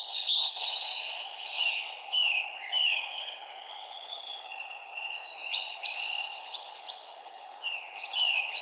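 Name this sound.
songbird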